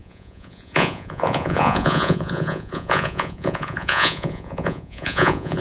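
Handling a freshly stripped length of 2.5 mm² twin-and-earth cable: scattered small clicks and scratches of the copper conductors and plastic sheath, starting about a second in.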